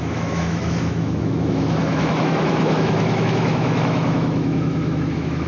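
A vehicle engine running steadily at low revs, a constant low hum with street noise over it.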